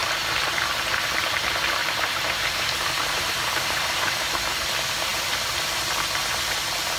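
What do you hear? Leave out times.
Flower-shaped dough fritters deep-frying in hot oil in a pan.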